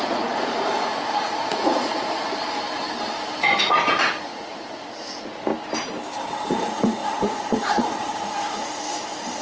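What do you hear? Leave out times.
Steel bar clamps clanking and knocking against the wooden blank and the workbench as they are set and tightened.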